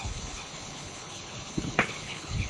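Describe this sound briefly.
Forest ambience.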